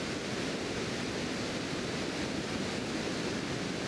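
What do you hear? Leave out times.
Steady rush of river water pouring over a weir.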